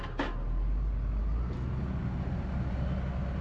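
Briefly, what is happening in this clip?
Farm tractor engine running steadily.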